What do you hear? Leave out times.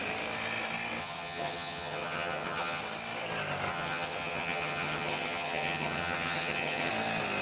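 Brush cutter with a nylon trimmer-line head running hard while cutting tall grass.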